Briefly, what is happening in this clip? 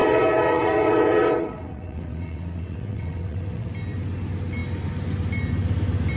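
Norfolk Southern diesel locomotive's multi-chime air horn sounding the grade-crossing signal, long, long, short, long, over the low rumble of the locomotives' diesel engines. After the last blast, the steady rumble of the double-stack container cars rolling past.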